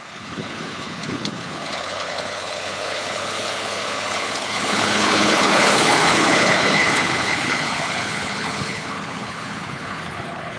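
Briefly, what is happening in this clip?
Claas tractor towing a silage trailer driving past.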